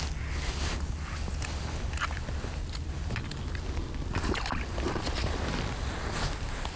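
Handling noises as a yellow bass is pulled up through a hole in the ice: scattered light clicks and crunches, with one sharp knock just before four and a half seconds in, over a low steady rumble.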